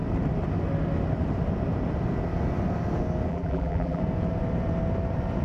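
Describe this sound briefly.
Motorcycle engine running at highway speed under a steady rush of wind on the microphone. Its pitch climbs slowly and drops back several times.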